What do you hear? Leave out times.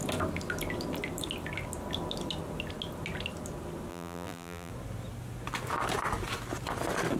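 Plastic vacuum bag rustling with scattered clinks and knocks as the bagged striploin steak is lifted from the sous vide water bath and cut out of its bag.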